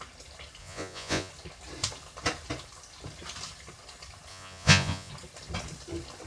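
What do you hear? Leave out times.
Kitchen clatter.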